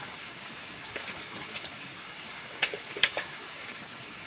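Outdoor pondside ambience: a steady hiss with a thin high tone, broken by a few short sharp ticks, the loudest two about three seconds in.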